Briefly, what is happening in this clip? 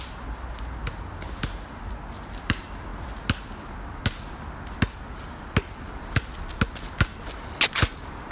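Basketball being dribbled on an outdoor asphalt court.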